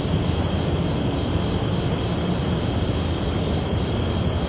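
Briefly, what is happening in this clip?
Crickets chirping in a steady, continuous high trill, over low background noise.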